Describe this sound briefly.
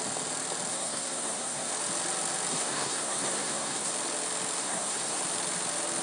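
20U industrial zig-zag sewing machine running steadily, its needle stitching free-motion embroidery fill into fabric.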